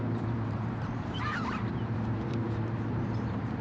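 A single short bird call, wavering in pitch, about a second in, over a steady low hum.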